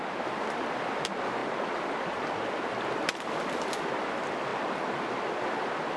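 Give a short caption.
Shallow river rapids rushing over rocks in a steady wash of noise.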